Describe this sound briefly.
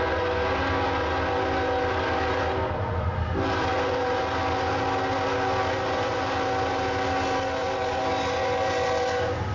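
Freight train passing close by, with locomotive diesel engines droning and wheels rumbling on the rails. After a sudden change, a BNSF locomotive's multi-chime air horn sounds as the train approaches.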